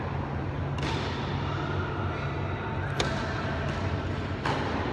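Tennis ball struck by racquets and bouncing during a doubles rally, the sharp pops echoing in a large hall. The loudest comes about three seconds in and another about a second and a half later, over a steady low hum.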